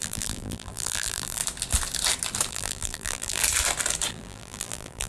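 Foil wrapper of a 2021 NFL Mosaic trading card pack crinkled and torn open by hand: irregular sharp crackles, loudest in the middle, dying down near the end.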